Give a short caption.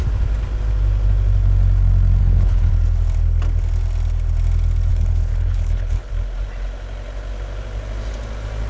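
Mercedes 206D van's diesel engine running, heard from inside the cab. Its low drone swells and eases several times as the van speeds up and slows through the streets.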